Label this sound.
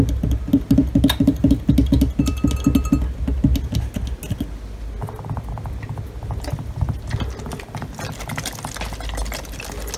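plastic bottle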